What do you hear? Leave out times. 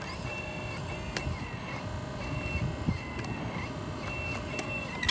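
Remote-control model excavator (Liebherr 964 replica) moving its boom and grapple: a high motor whine that starts and stops with each movement, over a steady hiss.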